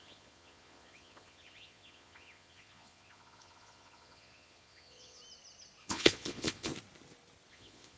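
Bow shot at a wild turkey about six seconds in: a sharp snap of the bowstring and the arrow striking, followed by a brief flurry of knocks. Faint bird chirps come before it.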